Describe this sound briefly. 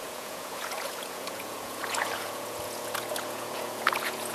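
Kayak paddle strokes in the water.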